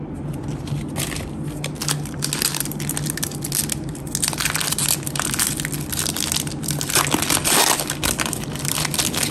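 Foil Pokémon TCG booster pack wrapper crinkling and tearing as it is pulled open by hand, a run of sharp crackles from about a second in until near the end.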